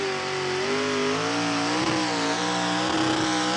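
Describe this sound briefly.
Small-block V8 engine of a modified pulling tractor held at high revs while dragging a weight-transfer sled.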